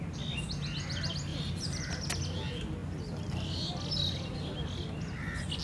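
Small birds chirping: quick runs of high chirps in the first couple of seconds, then a few scattered calls, over a steady low hum.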